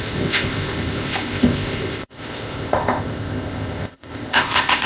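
Bánh xèo batter sizzling steadily in a frying pan, with a steady low hum under it and scattered pops. The sound cuts out briefly twice, and a quick run of clicks comes near the end.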